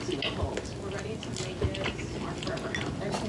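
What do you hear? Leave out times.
Close-miked biting and chewing of boiled corn on the cob: crunching kernels, wet mouth clicks and lip smacks, with a couple of short hums of enjoyment.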